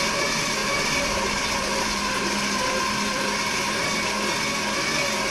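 Hand-crank blower being cranked steadily, its fan whirring with a steady whine, drawing air into a freshly lit charcoal gasifier to get the charcoal burning.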